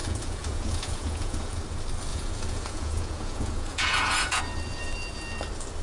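Butter sizzling gently under a slice of egg-dipped bread frying on low flame, with faint scattered crackles and pops. A short, louder rush of noise about four seconds in.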